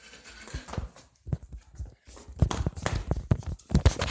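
Irregular knocks, taps and rubbing from a handheld phone being jostled and brushed against the body, sparse at first and much louder and busier from about halfway through.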